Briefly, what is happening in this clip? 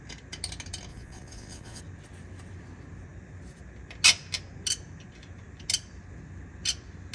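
A small metal pick scratching and clicking against the carbon-crusted top edge of a Detroit Diesel 6-71 cylinder bore, scraping out carbon. It makes faint scratching and scattered sharp ticks.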